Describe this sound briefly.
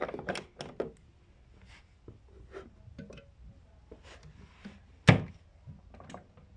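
Clicks and knocks from handling an LG WD-14370FD front-loading washing machine.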